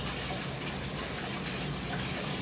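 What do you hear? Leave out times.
Kitchen tap running, water pouring steadily as a peeled onion is rinsed under it.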